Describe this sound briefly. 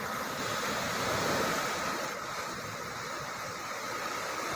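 Ocean surf breaking on a sandy beach.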